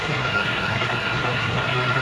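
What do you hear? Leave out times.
Steady low mechanical hum with a thin, constant high whine over it, like a motor running in the room.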